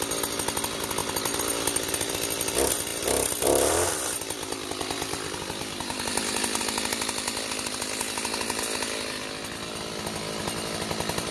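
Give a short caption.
Stihl chainsaw idling steadily.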